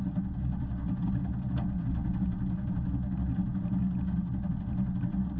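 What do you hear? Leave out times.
The 15-inch gauge steam locomotive 'Northern Rock' on the move, recorded from its cab side: a steady, loud running rumble that does not change.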